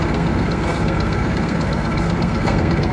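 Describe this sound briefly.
Mercruiser engine running steadily, pumping cooling water through a newly replaced Alpha water pump.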